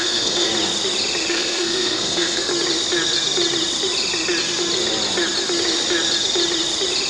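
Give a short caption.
Forest insects droning steadily at a high pitch.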